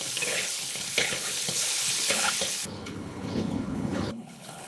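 Soft-shell turtle pieces sizzling as they braise in a wok. About two and a half seconds in, the sizzle gives way to a softer, lower bubbling, which grows quieter near the end.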